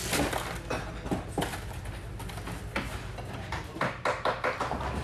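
Scattered, irregular clicks and knocks of hard objects being handled, several in quick succession about three and a half seconds in, after a short laugh at the start.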